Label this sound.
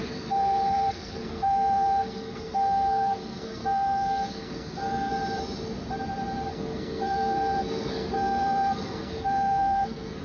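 warning beeper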